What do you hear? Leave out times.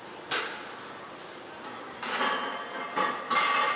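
Weight plates and metal gym equipment clanking.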